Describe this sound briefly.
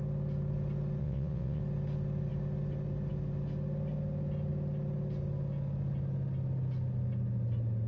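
Car engine running under a heavy electrical load from a carbon-pile load tester.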